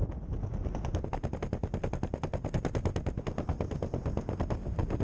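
Loose fabric flapping in the airflow under an open parachute canopy: a steady rapid flutter of about ten flaps a second, over wind noise on the microphone.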